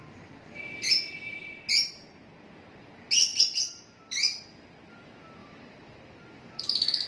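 Caged lutino peach-faced lovebirds calling: short, shrill chirps, some in quick succession, then a longer rapid chattering call about six and a half seconds in.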